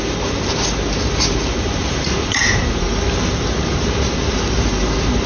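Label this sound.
click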